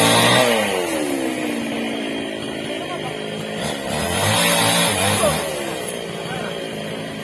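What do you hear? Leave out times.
Chainsaw working through teak wood.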